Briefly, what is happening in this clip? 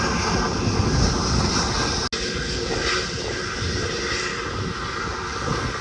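Steady mechanical roar with a constant hum from industrial plant machinery.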